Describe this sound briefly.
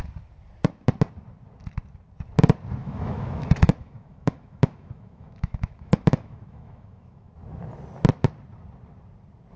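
Aerial fireworks display: shells bursting in sharp bangs at uneven intervals.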